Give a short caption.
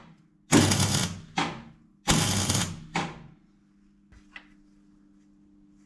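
Electric welder tacking steel in short bursts of arc crackle.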